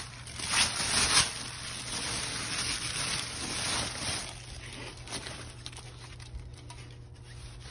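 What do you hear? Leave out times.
Rummaging through discarded packaging in a dumpster: plastic bags and wrap crinkling and rustling, with knocks and thumps of items being moved.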